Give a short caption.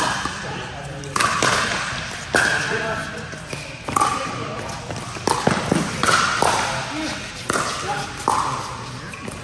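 Pickleball rally: paddles striking a hard plastic ball with sharp pops at irregular intervals, mixed with the ball bouncing on the court, each hit ringing on briefly in a large indoor hall.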